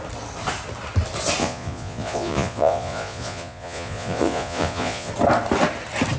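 Plastic Kit Kat wrapper crinkling and crackling in a child's hands as he works at it, trying to open it, with irregular small crackles and a few louder rustles.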